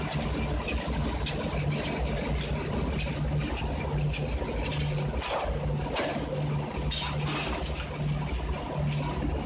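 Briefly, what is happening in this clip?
Forging press and shop machinery running loudly during hot die forging of hooks: a steady low hum with frequent metal clanks and knocks.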